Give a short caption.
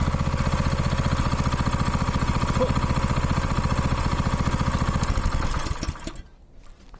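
Eberth 6.5 hp single-cylinder four-stroke petrol engine, a Honda GX200 clone, running freshly started.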